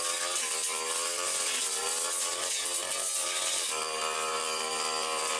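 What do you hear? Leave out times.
Backpack brush cutter engine running at high revs while its blade cuts grass and small brush, the engine's pitch sagging and recovering a few times as the blade bites into thicker growth.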